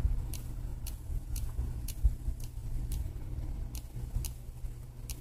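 Mandibles of a female Chinese mantis (Tenodera angustipennis) clicking as it chews protein insect jelly, about two sharp little clicks a second. Under them runs a low rumble of handling noise from the hand-held phone.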